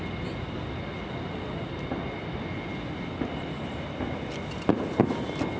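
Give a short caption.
Aerial firework shells bursting in a display. It begins fairly quiet.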